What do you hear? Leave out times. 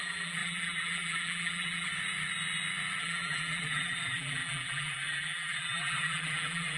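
MT2206 brushless motors of a quadcopter whining steadily, heard close from the craft's own camera.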